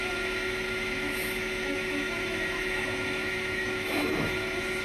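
Steady mechanical drone of a motor or machine running, holding several steady tones at an even level.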